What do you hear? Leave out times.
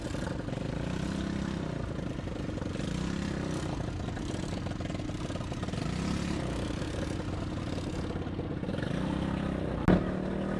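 ATV engine running while being ridden, its pitch rising and falling again and again with the throttle.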